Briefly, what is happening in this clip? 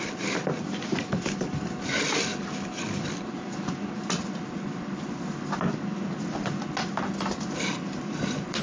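Scattered light clicks, taps and brief rustles as cats bat and pounce at a feather cat-teaser wand on a towel-lined plastic tray, with a faint high-pitched whine under them.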